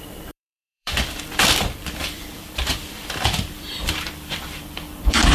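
Knocks from a plastic kitchen bin as a banana peel is dropped onto a heap of peels: a sharp knock about a second in, a few lighter knocks, then a heavier thud about five seconds in.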